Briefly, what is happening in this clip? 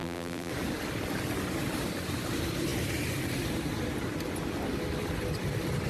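Strong typhoon wind buffeting the microphone with a fluctuating low rumble, over the steady hiss of heavy rain on a wet street.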